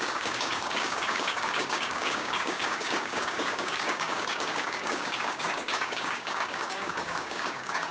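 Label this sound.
applause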